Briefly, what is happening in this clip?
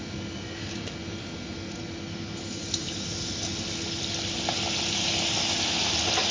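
Maida dough pieces deep-frying in hot oil in a steel kadhai.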